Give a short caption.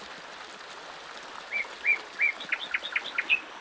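A bird singing short, repeated phrases of quick chirps.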